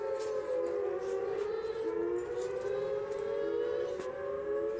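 Outdoor tornado warning siren wailing in its monthly test: several overlapping sustained tones held near one pitch, drifting slowly up and down.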